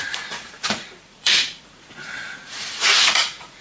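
Hand work on a motorcycle's front fork: scraping and rustling, a sharp knock about one and a half seconds in, and a louder rasping noise near the end.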